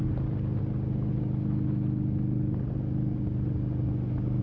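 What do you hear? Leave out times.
Indian Springfield Dark Horse motorcycle's Thunder Stroke 111 V-twin engine under way.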